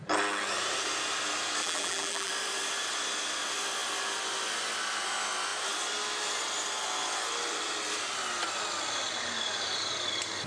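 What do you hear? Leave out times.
Sliding mitre saw cutting a housing into a block of timber, the spinning blade worked across the wood pass after pass to trench it out.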